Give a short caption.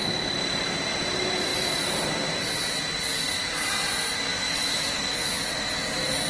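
GFJ-90KW high-speed mixer running steadily, its mixing blade spinning in the drum with a steady high-pitched whine over the machine noise.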